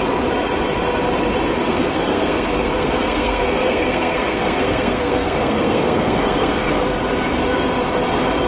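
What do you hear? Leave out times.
Covered hopper cars of a freight sand train rolling past: a steady rumble of steel wheels on the rails, with a steady high-pitched squeal of the wheels over it.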